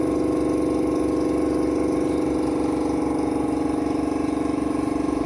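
Small electric motor running with a steady, even hum, vibrating a hand-held tube that sifts gold flakes out through its perforated end.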